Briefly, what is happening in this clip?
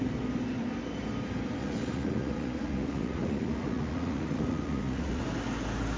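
Hyundai Trago dump truck's diesel engine running steadily as the loaded truck creeps through deep, soft dirt.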